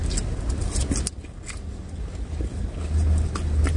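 Low steady rumble of a vehicle heard inside its cabin, louder about three seconds in, with scattered faint clicks and scrapes of eating with a plastic fork.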